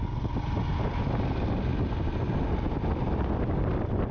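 Royal Enfield Himalayan's single-cylinder engine running steadily under way, mixed with wind rumble on the microphone.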